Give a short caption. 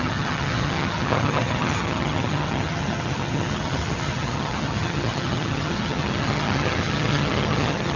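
City street traffic on wet pavement: a steady rush of passing vehicles.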